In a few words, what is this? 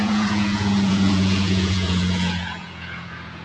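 propeller aircraft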